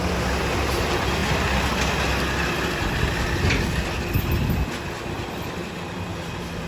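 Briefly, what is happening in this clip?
Cummins N14 inline-six diesel of a truck loaded with sand, running steadily under way.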